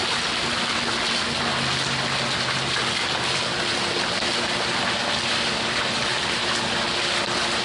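Steady trickling of running water from a small garden pond, under a faint low hum, with a few small ticks of drips.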